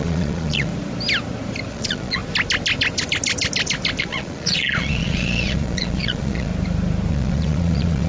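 Small bird calling: a few quick falling chirps, then a fast rattle of about seven notes a second, a harsher call and a string of short falling whistles near the end. A low steady hum lies underneath.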